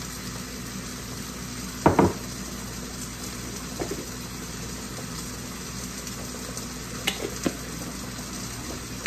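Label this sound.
frying pan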